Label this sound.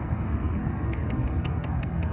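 cat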